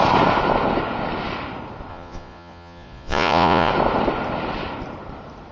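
M-16A3 rifle firing two single 5.56mm shots about three seconds apart, each sharp crack followed by a long echo fading over about two seconds.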